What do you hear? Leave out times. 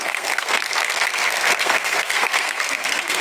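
Crowd of football supporters clapping, a dense, steady applause, with a few voices mixed in.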